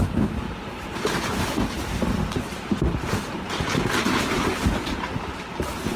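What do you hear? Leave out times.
Unpacking noises: plastic wrapping crinkling and scattered knocks and taps against a cardboard box as a bagged vacuum cleaner is handled.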